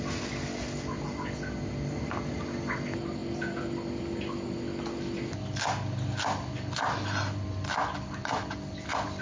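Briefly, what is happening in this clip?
Cleaver chopping spring onions on a wooden cutting board.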